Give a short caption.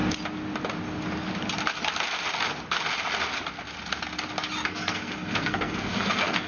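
Peterbilt 520 McNeilus rear-loader garbage truck running with a steady hum while wooden pallets in its hopper crack and splinter as they are crushed.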